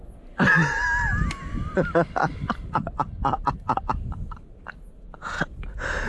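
Man laughing hard: a high wavering squeal, then a rapid run of laughs, about four a second, tailing off into a few breathy laughs near the end.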